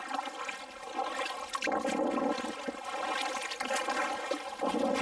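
Kayak paddle strokes: water splashing and gurgling as the blade pulls through the water beside the hull, with a louder surge about one and a half seconds in and another near the end.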